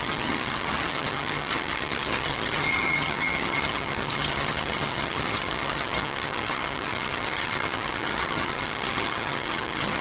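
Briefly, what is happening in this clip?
Heavy rain pouring steadily onto a street and shop awnings, a dense even hiss.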